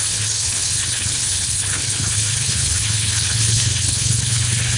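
Burger patties sizzling steadily on a hot Blackstone flat-top griddle, with a low drone growing louder from a little past halfway.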